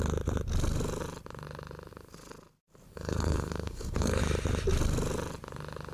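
Low, rhythmic purring that swells and fades in two long breaths, with a brief break about halfway through.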